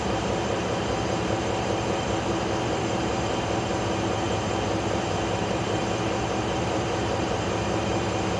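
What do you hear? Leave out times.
Diesel generator engine running steadily at constant speed: a loud, even drone with several fixed tones that does not rise or fall.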